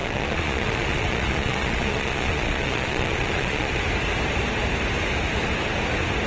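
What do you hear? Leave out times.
Fountain water falling and splashing steadily into its pool, a constant rushing splash.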